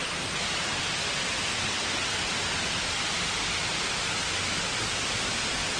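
Waterfall pouring over rock and splashing close by, a steady rushing noise.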